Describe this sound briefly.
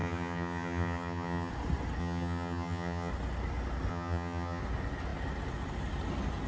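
Semi truck's diesel engine running at low revs as the tractor-trailer reverses slowly.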